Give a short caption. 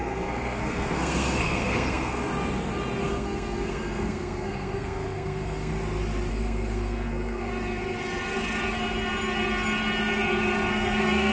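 Coaches driving slowly past in a protest convoy with engines running, honking their horns.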